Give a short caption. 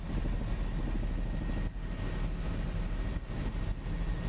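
Helicopter in steady flight, heard on board: a constant loud low drone of rotor and engine.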